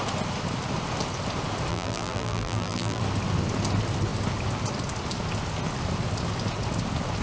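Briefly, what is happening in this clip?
Steady rain falling, a continuous hiss with many individual drops ticking close by.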